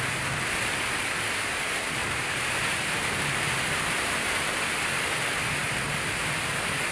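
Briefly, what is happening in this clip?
Ford Fiesta ST driving at speed.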